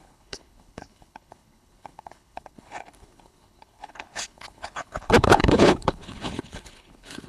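Close handling noise: scattered sharp clicks and knocks, then a loud rustling scrape about five and a half seconds in that lasts under a second.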